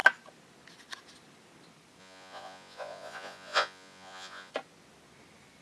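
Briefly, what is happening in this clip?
Hard plastic parts of a miniature toy kitchen and a tiny cardboard food box being handled.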